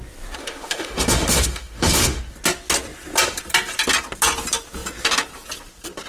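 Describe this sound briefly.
Handling knocks and clicks of plastic trim and cables being pushed back into place around a van's seat base.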